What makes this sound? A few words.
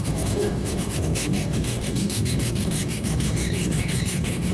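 sandpaper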